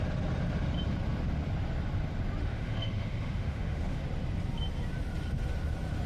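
Steady low rumble of a running vehicle engine, with a short high beep about every two seconds and a single sharp knock near the end.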